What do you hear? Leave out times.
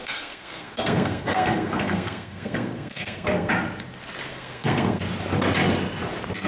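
Ratcheting box-end wrench clicking in repeated strokes as it turns the screw of a hinge pin puller pressing out a tight door hinge pin, with metal-on-metal clicks and clanks from the tool.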